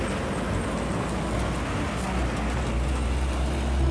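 Hino 500 heavy box truck driving past on a road: low diesel engine rumble over loud road and traffic noise, with the engine sound growing louder near the end.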